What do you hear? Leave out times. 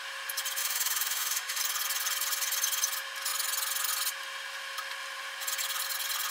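Hand file rasping on a forged iron door handle held in a vise, filing away metal around the key pin so the bolt can pass through.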